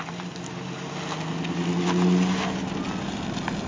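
Chevrolet Silverado pickup's engine running as the truck pulls away from the curb, a steady note that rises a little in pitch and grows louder about two seconds in, then eases off.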